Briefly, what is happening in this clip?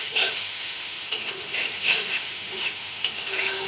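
Water and onion paste sizzling and hissing in a hot metal pan, cooked without oil. The hiss starts suddenly and slowly dies down.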